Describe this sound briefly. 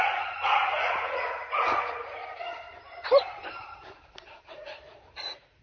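Young dogs whining in long, high-pitched stretches.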